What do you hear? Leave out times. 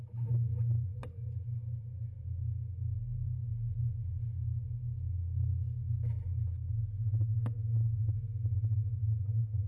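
NY Waterway ferry's diesel engines rumbling steadily, growing louder as the boat works its way in to dock.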